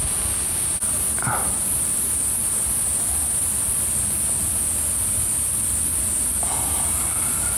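Steady, high-pitched chorus of insects, with one brief sound about one and a half seconds in.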